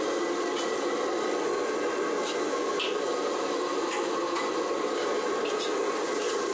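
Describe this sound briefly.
Metal ladle scraping and clinking against a wok as vegetables are stir-fried, over the steady rushing noise of a commercial gas wok burner.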